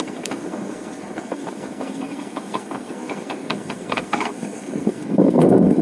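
Scattered light metallic clicks and ticks of a hand rivnut gun being worked against the steel tailgate while setting a threaded rivnut. Near the end, a louder short rush of noise lasting under a second.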